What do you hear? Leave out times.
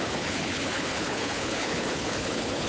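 Intermodal freight cars rolling past at steady speed, a continuous rumble and clatter of steel wheels on rail.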